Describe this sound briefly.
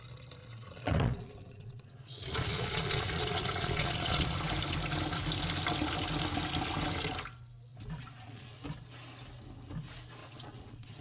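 Rice being washed by hand in water in a rice cooker's inner pot in a stainless steel sink: soft swishing and splashing.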